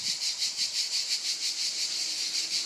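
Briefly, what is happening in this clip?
Insects calling in fast, pulsing high trills.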